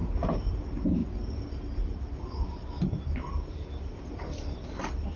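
A few knocks and bumps of a plastic chair being picked up and handled, the first the loudest, over a steady low rumble.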